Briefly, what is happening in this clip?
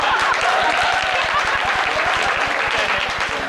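Audience clapping.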